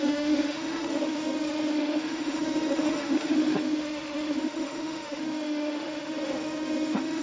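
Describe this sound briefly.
Electric concrete needle vibrator running steadily, its flexible-shaft poker down inside steel column formwork, compacting freshly poured concrete. A steady, even-pitched motor hum with a few faint knocks.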